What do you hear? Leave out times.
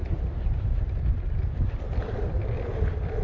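Mountain bike riding fast down a rough dirt and gravel track: wind buffeting the microphone over tyre noise, with the bike rattling and clattering over stones.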